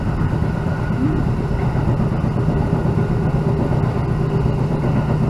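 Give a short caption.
Electric train running along the line, heard from inside the passenger car: a steady rumble of wheels on rail with a low, even drone.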